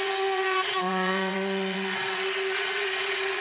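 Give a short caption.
DMC2 CNC mill facing 4140 alloy steel with a 10 mm insert mill: a steady cutting tone.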